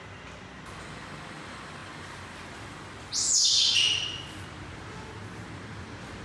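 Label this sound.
monkey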